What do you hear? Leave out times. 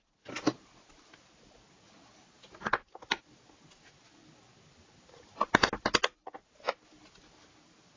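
A small metal hand tool scraping along the edge of a piece of leather in short strokes, heard as four quick bursts of rapid scratchy clicks.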